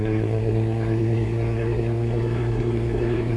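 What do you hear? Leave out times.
Automatic scooter engine running through an aftermarket DSM exhaust while riding.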